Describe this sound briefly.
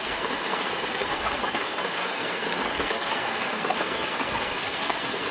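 Mountain stream water splashing steadily down a small rocky cascade into a pool, an even rushing sound that does not let up.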